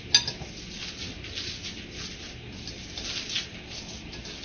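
Hand mixing and squeezing a moist dough of grated carrot, oats and corn flour in a ceramic bowl: faint, soft, irregular squishing strokes, with one sharp click about a third of a second in.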